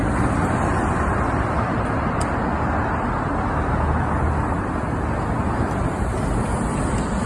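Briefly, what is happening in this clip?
Steady road traffic noise from a busy city street, with cars and trucks passing.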